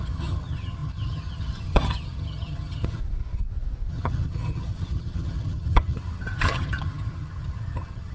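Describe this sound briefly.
A cleaver chopping through cucumber onto a thick wooden chopping board.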